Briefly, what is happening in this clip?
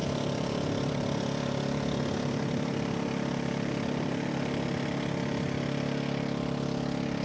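Small pump boat's engine running steadily under way, a loud even engine note that holds unchanged throughout.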